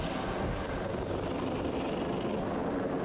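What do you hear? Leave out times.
Coast Guard MH-65 Dolphin helicopter hovering close overhead: loud, steady rotor and turbine noise whose pitch wavers up and down.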